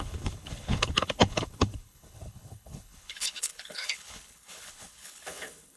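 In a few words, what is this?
wrench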